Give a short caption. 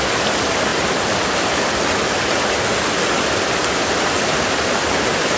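Creek water flowing and rushing over its bed, a steady, unbroken rush.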